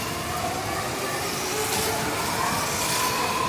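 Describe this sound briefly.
Hanshin 5700 series electric commuter train pulling out of the station, its traction motors whining in several tones that rise slowly in pitch as it gathers speed, over the rumble of its wheels.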